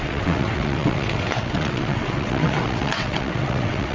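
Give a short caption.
Cafe counter work sounds: scattered knocks, clinks and rustles from handling a dessert box, plastic cups and ice, over a steady low hum.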